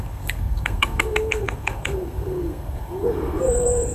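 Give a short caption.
Pigeon cooing softly: a long, faint run of short low coo notes, over and over. Two quick runs of sharp clicks.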